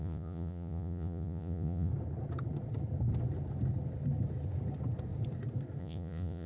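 Car driving slowly, a steady low engine and road rumble heard from inside, with a sharp thump about three seconds in.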